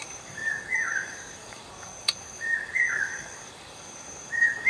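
Asian koel calling three times, about two seconds apart, each call a two-note phrase with the second note higher, over a faint steady high insect drone. A single sharp click about two seconds in.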